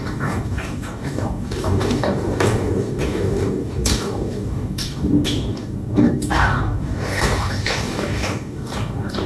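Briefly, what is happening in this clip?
Close-miked eating of pickled chicken feet.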